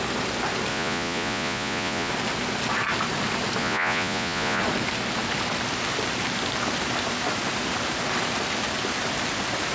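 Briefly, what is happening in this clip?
Freezing rain falling steadily on ice-coated trees and a deck, an even hiss.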